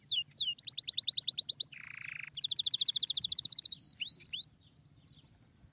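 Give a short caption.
A white domestic canary singing in long phrases of fast trills and rolling notes.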